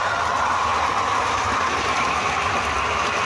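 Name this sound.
model train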